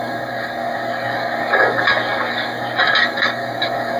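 Steady hiss from an old film soundtrack playing through a television. A few short, sharp sounds come about two seconds in, and a quick cluster about three seconds in.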